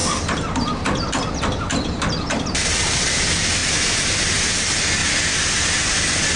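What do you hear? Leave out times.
The hydraulic lifting device of a Wieland VacTrailer S4 raising its collection container into working position.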